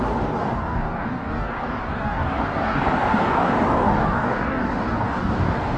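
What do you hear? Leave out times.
Road traffic on a city street: a steady rush of car tyres and engines, swelling and fading as vehicles pass.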